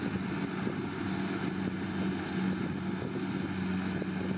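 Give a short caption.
Kubota DC70 Plus rice combine harvester's diesel engine and threshing drum running steadily under load while it cuts rice, a constant hum under a mechanical rattle.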